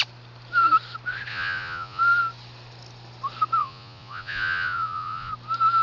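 A person whistling in short, airy phrases around one pitch, the notes wavering and sliding slightly, with pauses between. There is a sharp click just after the start.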